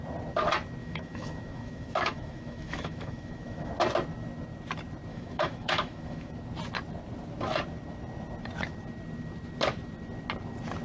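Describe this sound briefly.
Slab wood and board offcuts tossed one at a time into the cargo bed of a utility vehicle.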